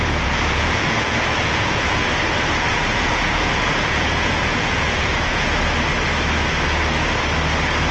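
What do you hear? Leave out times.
Semi truck's diesel engine running steadily close by, a loud low rumble with no change in pace.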